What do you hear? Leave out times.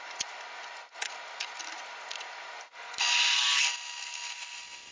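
A drill running, its twist bit cutting through an aluminium adapter plate.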